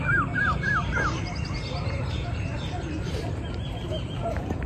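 A bird calling a quick series of short swooping notes, about three a second, the series climbing in pitch and stopping about a second in. Fainter high chirps from other birds follow, over a low steady outdoor rumble.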